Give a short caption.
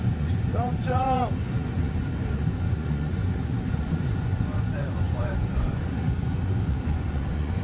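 Road and engine noise inside a moving vehicle's cabin: a steady low rumble.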